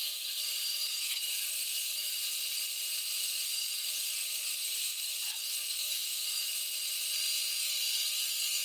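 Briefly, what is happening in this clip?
Belt-and-disc sander running with a steady high-pitched whine while a small triangular mounting piece is sanded on the disc.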